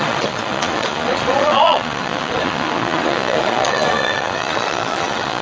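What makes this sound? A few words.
voices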